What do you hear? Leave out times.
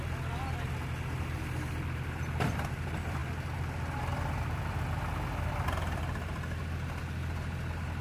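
Eicher 485 tractor's three-cylinder diesel engine running steadily.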